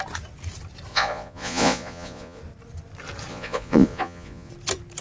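Scattered light clicks and short scrapes of hand work on a Stihl 070 chainsaw's bar and chain with the engine off, as the loose chain is tensioned, with one sharp click about four seconds in.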